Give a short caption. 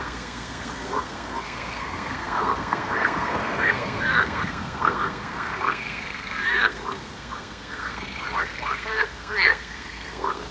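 A chorus of toads croaking their mating calls.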